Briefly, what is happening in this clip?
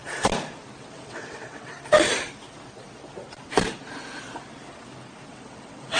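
Cats scuffling and swatting at each other on a treadmill.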